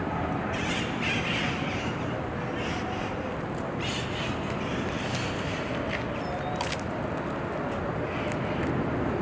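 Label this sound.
bird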